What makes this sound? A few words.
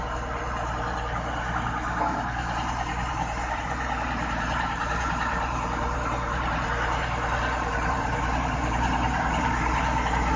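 road roller engine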